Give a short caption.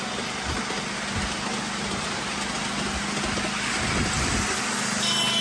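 A miniature railway train running with passengers aboard.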